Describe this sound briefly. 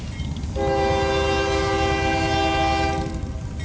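A freight train passing close by, running with a steady rumble and wheels clattering over the rails. A diesel locomotive's air horn sounds repeated long blasts.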